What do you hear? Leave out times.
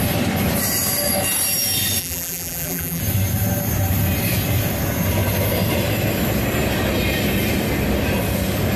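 Double-stack intermodal freight train's well cars rolling past, a steady rumble of steel wheels on rail with high-pitched wheel squeal.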